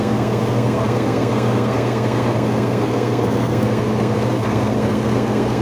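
Ventilation fan unit running with a steady, even hum.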